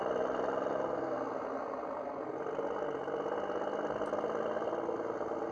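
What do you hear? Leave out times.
Vehicle engine running steadily, its pitch rising and falling a few times as if revving.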